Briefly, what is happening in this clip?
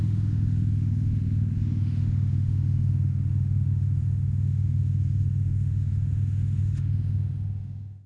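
A steady low hum like a running engine, with several pitches stacked together, runs throughout.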